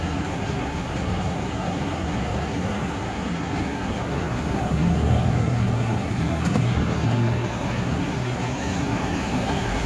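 Engine of a parked police SUV idling, a low steady hum that grows louder for about three seconds from roughly four and a half seconds in.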